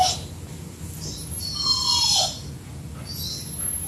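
Dog whining faintly while held in a sit-stay: a few short, falling high-pitched whines, the longest about two seconds in.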